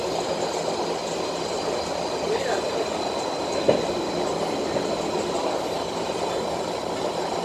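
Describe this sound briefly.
Cabin noise inside a moving SMRT Kawasaki C151 metro train: a steady running rumble from wheels and track, with three sharp knocks spread through it.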